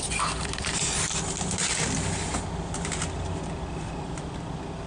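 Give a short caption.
Front-loader garbage truck's diesel engine running steadily at a distance.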